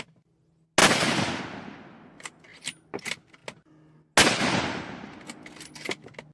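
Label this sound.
rifle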